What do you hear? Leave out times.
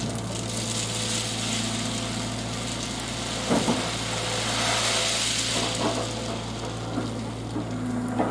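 Diesel engine of heavy track-construction machinery running steadily.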